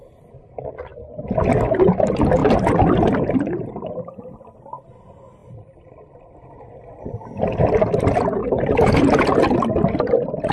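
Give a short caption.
Scuba diver breathing through a regulator underwater.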